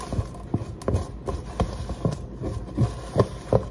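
Silicone spatula scraping and knocking against the inside of a plastic tub as leftover batter is scraped out, in irregular knocks about two or three a second.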